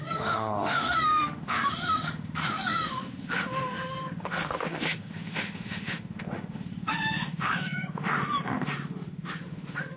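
Domestic animal calls, about five in a row with wavering pitch, over a steady low hum.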